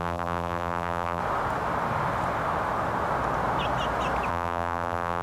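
Young chickens, about seven weeks old, giving a few short, high peeps in quick succession about four seconds in, over a steady hiss.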